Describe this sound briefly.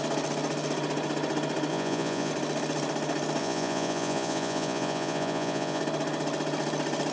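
Super 8 film projector running steadily: an even mechanical clatter from its motor and film transport, picked up in the room by a camcorder's microphone.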